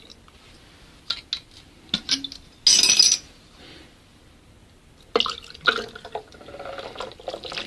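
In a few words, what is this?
drink pouring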